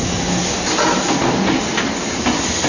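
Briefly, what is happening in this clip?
Kintetsu electric trains running through station trackwork. The traction motors whine in a slowly rising pitch as a train pulls away and gathers speed, over a steady rumble with the wheels clacking across rail joints and points.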